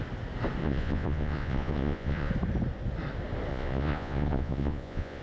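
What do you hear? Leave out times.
Wind buffeting a camera microphone carried at inline-skating race speed: a loud, steady rush with a gusty low rumble.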